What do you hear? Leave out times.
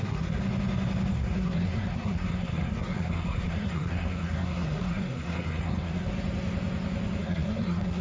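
A small engine running steadily at low revs.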